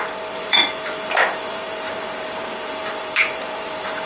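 Metal spoon clinking against a small glass bowl and a ceramic dish while scooping out paste: three quick clinks in the first second and a half, then one more about three and a half seconds in.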